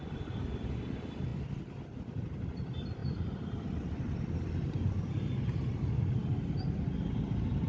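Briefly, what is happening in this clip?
Busy street traffic: motorcycle and auto-rickshaw engines running steadily close by.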